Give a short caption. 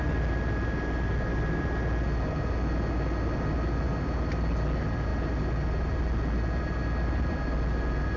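Helicopter cabin noise: the steady, loud rumble of the engine and rotor, with a steady high whine over it.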